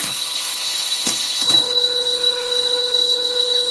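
Sliding-gate DC motor running on the workbench under the H-bridge driver, with a steady high electrical whine and hum. A few clicks come in the first two seconds, after which the tone settles and holds.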